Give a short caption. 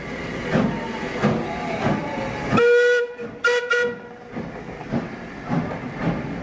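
Metropolitan Railway No. 1, an E class 0-4-4 tank steam locomotive, pulling away slowly.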